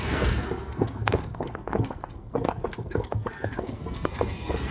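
Horse's hooves clip-clopping on a paved road as it pulls a wooden cart, with the cart knocking and its wheels rumbling.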